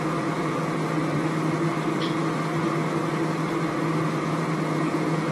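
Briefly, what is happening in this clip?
Steady mechanical hum over an even hiss, holding one level throughout, with a few faint ticks.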